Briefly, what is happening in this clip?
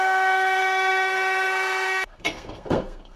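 A string of sharp knocks and clicks.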